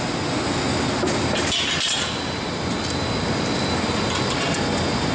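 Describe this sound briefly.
Automated brazing machine running.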